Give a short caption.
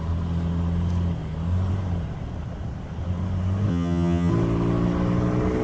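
Car road noise heard from inside a moving car: a steady low rumble of tyres and engine.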